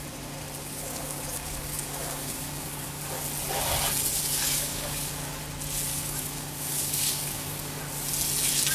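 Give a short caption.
Low-pressure soft-wash spray wand hissing as its mist sweeps across a tile roof, swelling and fading several times. A steady low hum runs underneath.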